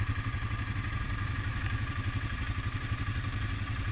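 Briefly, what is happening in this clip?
ATV engine running on a muddy dirt trail.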